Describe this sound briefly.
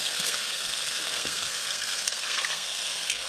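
Food sizzling as it fries in hot oil in a pan, a steady hiss, while a spatula stirs it.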